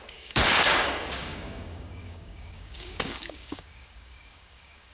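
A single pistol shot about half a second in, ringing out and fading over the next two seconds. A softer knock follows about three seconds in.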